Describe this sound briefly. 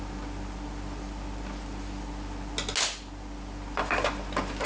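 Parts of an old upright vacuum cleaner's base, including the brush roller, being lifted out and handled: scattered hard knocks, clicks and rattles.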